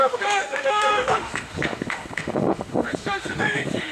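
Distant shouting and calling voices across a football pitch, not clear enough to make out words, with a few sharp knocks in the middle of the stretch.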